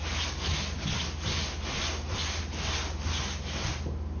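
Hand sanding board, a flat piece of plywood, rubbed back and forth along the edge of a foam kayak hull, shaping the foam. Steady scraping strokes about two a second, stopping shortly before the end.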